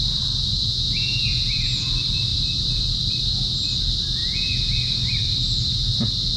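Steady high-pitched insect chorus, with a few short bird calls and a single click near the end.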